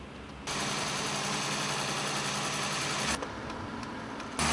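Car engine running steadily for about three seconds, starting under a second in and then dropping away; a louder sound comes in just before the end.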